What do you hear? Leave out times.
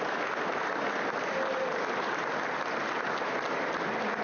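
Crowd applauding: dense, steady clapping at a constant high level.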